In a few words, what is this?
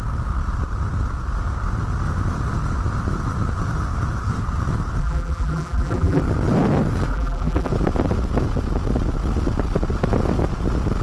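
car interior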